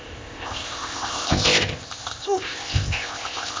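Liquid bubbling at the boil in a pot on the stove, with a few dull knocks of cookware about one and a half and three seconds in.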